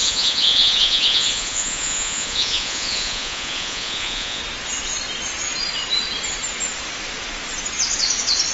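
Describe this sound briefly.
Small birds chirping and twittering, many short high calls and quick trills overlapping, over a faint steady hiss.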